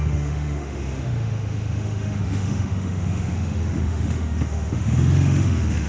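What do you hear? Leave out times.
Ural sidecar motorcycle's flat-twin engine, fitted with Keihin 40 CVK carburettors, revving up and down repeatedly as it rides across snow.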